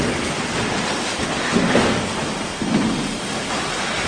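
Steady hiss of a hall's room noise, with a few soft bumps and shuffles of someone moving up to a lectern microphone.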